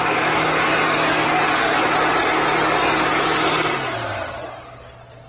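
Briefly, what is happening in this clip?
Handheld dryer blowing air to dry wet chalk paste: a steady rushing whoosh with a low motor hum.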